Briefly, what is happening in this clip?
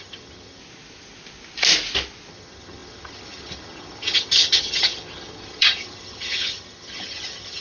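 A wooden bow shot: quiet handling of the bow and arrows.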